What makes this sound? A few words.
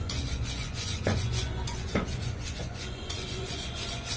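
butcher's tools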